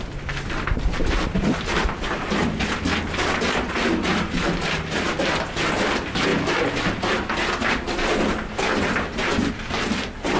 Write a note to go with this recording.
Tunneldurchbruch am Lago die Poschiavo, Gehen durch den Tunnel